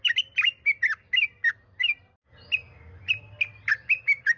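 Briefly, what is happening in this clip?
Yellow-vented bulbul singing loudly.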